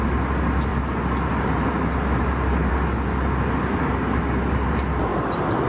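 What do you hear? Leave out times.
Steady cabin noise of an Airbus A320 airliner in cruise: a deep rumble under a constant rush of air.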